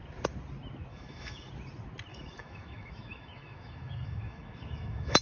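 Golf driver striking a ball: one sharp crack near the end, the loudest sound, over faint outdoor background noise. A smaller click comes about half a second in.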